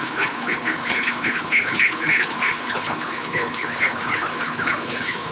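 A flock of young mallard ducks and Canada geese calling: a busy run of short, quick calls, thickest about a second to three seconds in, over a steady hum.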